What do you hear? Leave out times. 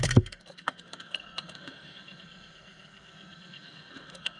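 A car tyre rolling slowly over plastic toy cars on wet asphalt.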